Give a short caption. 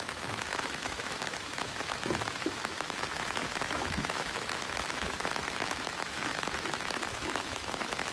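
Steady rain falling, a dense, even patter of many small drops.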